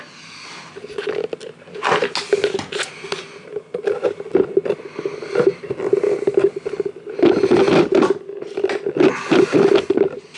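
Camera and its microphone being handled and moved: irregular rubbing, scraping and knocking against the mic, getting louder and busier after the middle.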